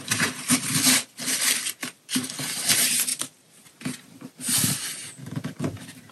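Soft rustling and handling noises in short irregular bursts as the ribbon tie of a hardcover clamshell box is pulled loose and the box is handled.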